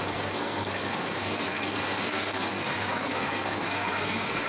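Water pouring steadily into a tank.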